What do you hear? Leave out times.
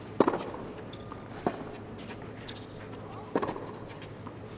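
Long tennis rally on a hard court: racquets striking the ball.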